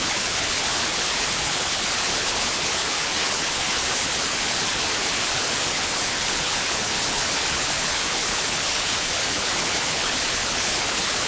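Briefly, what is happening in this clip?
Steady radio static: the AirSpy Mini software-defined receiver's hiss on the ISS 145.800 MHz downlink, with no voice getting through while the station is only a few degrees above the horizon.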